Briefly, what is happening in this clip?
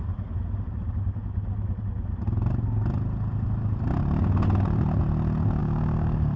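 ATV engine revving under load as it pushes through a mud hole.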